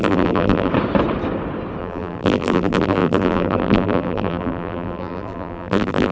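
Fireworks bursting overhead in three volleys of sharp bangs and rapid crackling. The loudest volley starts suddenly about two and a half seconds in, and another comes near the end.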